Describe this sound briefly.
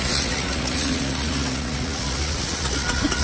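Steady low rumble of wind buffeting the phone's microphone.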